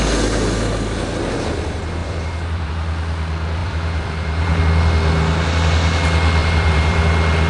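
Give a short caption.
Diesel engines of farm machinery, a wheel loader and a tractor pulling a compost spreader, running steadily with a low drone.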